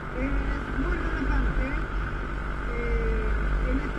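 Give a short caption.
A paratrike's paramotor engine runs steadily in flight, at an even pitch, with heavy wind rumble on the microphone.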